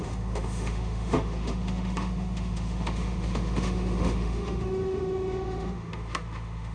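Rear-loading garbage truck running steadily while its hydraulic packer cycles, sweeping a mattress from the hopper into the body. A few sharp knocks and clanks come through, and a higher steady tone joins about halfway in for a couple of seconds.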